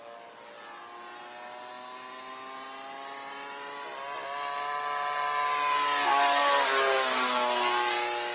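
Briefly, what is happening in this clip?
Radio-controlled model airplane engine flying past.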